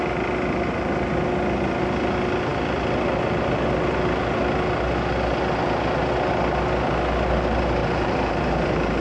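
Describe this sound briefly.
Engine of a TZ-4K-14 small tractor running at a steady speed as it drives along the road.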